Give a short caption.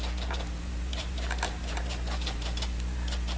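A paintbrush scrubbing and dabbing oil paint on a stretched canvas: many quick, irregular scratchy strokes, over a steady low electrical hum.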